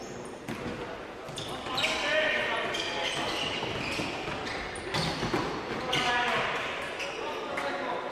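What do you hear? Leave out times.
Futsal match play in an echoing sports hall: players shouting to each other, with the ball being kicked and bouncing on the wooden court in frequent short knocks.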